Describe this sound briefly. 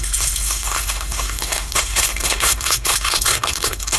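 Small plastic jars clicking and tapping as they are handled.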